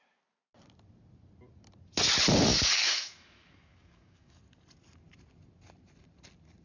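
Model rocket motor firing at launch: a sudden loud rushing hiss about one and a half seconds in that lasts roughly a second and cuts off at burnout, followed by a few faint clicks.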